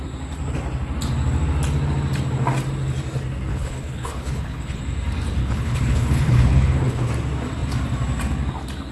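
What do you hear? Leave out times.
Fingers picking through fried fish and rice on a metal tray, with small wet clicks and ticks, and eating by hand.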